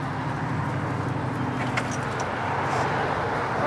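Street traffic: a car engine running steadily close by over the hiss of tyres on the road. The engine hum fades about halfway through while the road noise carries on.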